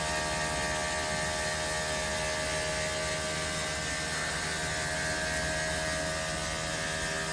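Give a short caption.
The electro-hydraulic cab-tilt pump of a Heli 16-ton forklift runs with a steady whine while the cab tilts forward.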